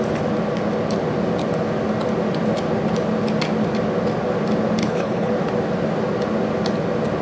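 Light, irregular metal clicks and taps of a screwdriver tip picking at a stuck valve keeper under a compressed valve spring on a 1930 Briggs & Stratton FH engine. A steady low hum runs underneath.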